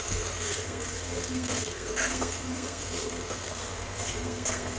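Spatula stirring cooked rice in a metal kadai, giving scattered light scrapes and taps against the pan over a low steady hum.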